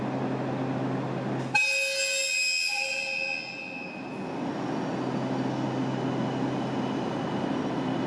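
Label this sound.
diesel train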